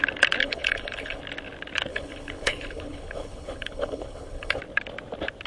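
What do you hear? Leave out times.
A steel carabiner clicking and clinking against a bolt hanger as it is handled and clipped with gloved hands: a run of sharp, irregular metallic clicks.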